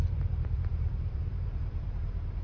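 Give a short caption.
Bentley Continental GT V8's twin-turbo 4.0-litre V8 idling with a steady low rumble.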